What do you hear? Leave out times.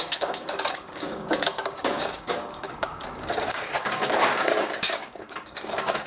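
Steel lifting chain rattling and clinking in irregular bursts as it is handled, passed through and locked back on itself to rig a load for lifting.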